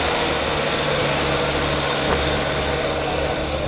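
Minibus engine running steadily under load with road and wind noise, heard from inside the moving bus at an open window.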